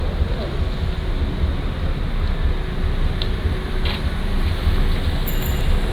Garak-ro, Gimhae-si - In the corner of the road
In the corner of the road, Traffic Sound, Cold night